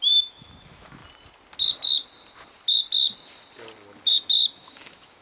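Dog whistle blown in short, shrill, steady toots. A single toot comes first, then three quick double toots about a second apart.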